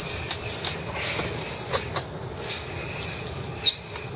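Squeaky ice-fishing reel being cranked to bring up a hooked fish, giving a high-pitched squeak about twice a second.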